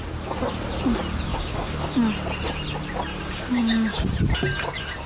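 Chickens clucking now and then in short falling calls, with faint high chirping throughout. A few dull knocks and a sharp click come about four seconds in.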